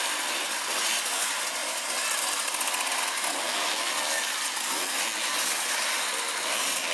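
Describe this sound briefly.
Several motoball motorcycles' engines running and revving as the riders fight for the ball.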